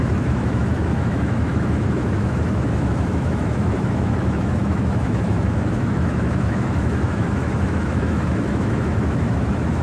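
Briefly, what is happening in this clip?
Motorized rice thresher running steadily, its drum stripping grain from rice sheaves as they are fed in: a loud, constant machine drone with a low hum under a dense rushing noise.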